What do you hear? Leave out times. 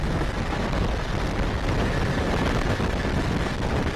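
BMW K1200R Sport's inline-four engine running steadily at low revs.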